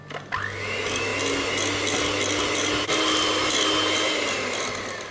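Electric hand mixer: a couple of clicks, then the motor starts about half a second in and runs steadily at speed, beaters creaming butter and powdered sugar in a glass bowl, and winds down near the end.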